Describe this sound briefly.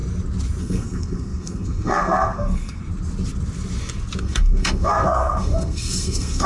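A dog barking again and again, with short gaps between barks. Scattered sharp knocks and clicks come from pipe and tool handling in between.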